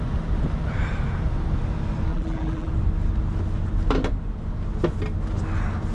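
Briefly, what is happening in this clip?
Semi-truck diesel engine idling steadily at close range.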